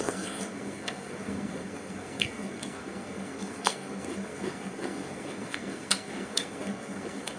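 Close-up mouth sounds of a person chewing meat and rice eaten by hand: wet smacks and sharp clicks at irregular intervals, about one a second, over a faint steady low hum.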